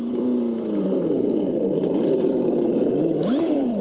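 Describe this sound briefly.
Associated ESS-One engine sound unit on a Tamiya Lunch Box RC truck, playing its stock factory engine sound through its speaker.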